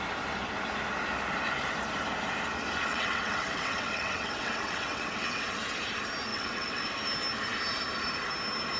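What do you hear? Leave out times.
Road traffic passing close by, with a steam-hauled train crossing a railway bridge overhead.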